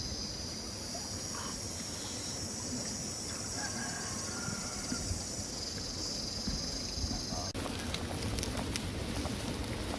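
A steady high insect-like drone over faint outdoor ambience, giving way about seven and a half seconds in to a wok of broth boiling hard over a wood fire: a dense, fine crackle and popping of bubbles.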